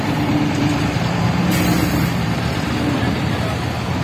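Road traffic with heavy vehicles: a steady low engine drone, with a brief hiss about two seconds in.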